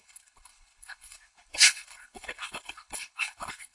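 Cloth wiping a whiteboard: short, irregular rubbing strokes, with one louder, sharper stroke a little under two seconds in.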